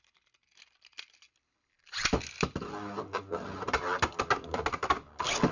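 Two Beyblade Burst spinning tops launched into a plastic stadium about one and a half seconds in, then whirring and grinding on the stadium floor with rapid sharp clacks as they strike each other and the wall. The tops have metal plates on their tips.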